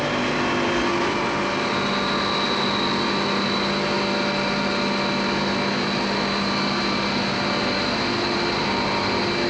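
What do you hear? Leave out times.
Hertz HSC FRECON 60 industrial rotary screw air compressor with a 60 kW inverter-driven motor running: a loud, steady machine drone with several humming tones that shift in pitch a few times.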